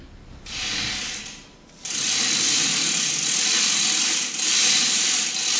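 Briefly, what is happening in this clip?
Metal hand tools and parts clanking and clinking.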